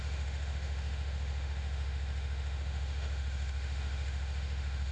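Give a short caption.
Portable band sawmill's gasoline engine running steadily at idle, with no revving or cutting load.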